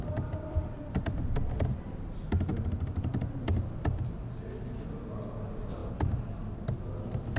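Typing on a computer keyboard: separate key clicks with pauses between them, and a fast run of keystrokes about two and a half seconds in.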